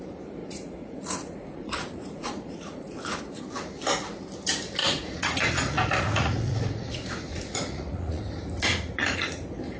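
Eating sounds: a metal spoon and chopsticks clicking irregularly against ceramic bowls, mixed with chewing. The sharpest clicks come about five seconds in and again near nine seconds.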